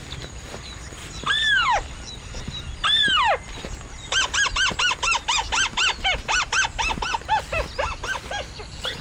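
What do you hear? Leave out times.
Rail ('burung tikusan') calls.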